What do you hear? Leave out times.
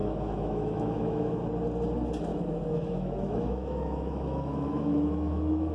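Cummins Westport C Gas Plus natural-gas engine of a New Flyer C40LF bus heard from inside the rear of the cabin as the bus pulls away and accelerates.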